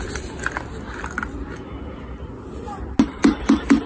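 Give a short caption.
Dishes, glassware and cutlery clinking and clattering as they are handled, in scattered knocks over a low steady hum.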